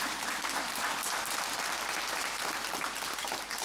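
Audience applauding: many hands clapping steadily together.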